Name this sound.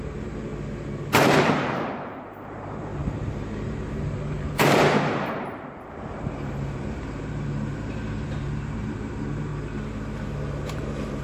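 rifle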